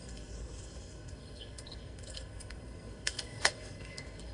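Phone camera taking a flash selfie: a few faint clicks of handling and button presses, then two sharp shutter clicks about three and a half seconds in, the second the louder.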